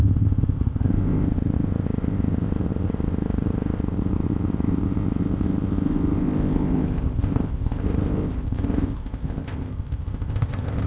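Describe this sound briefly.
Sport ATV engine running under way, its revs rising and falling with the throttle, with occasional knocks and rattles as it rides over rough ground.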